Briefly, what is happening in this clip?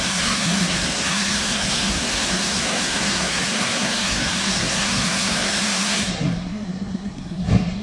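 GWR Grange-class steam locomotive 6880 Betton Grange.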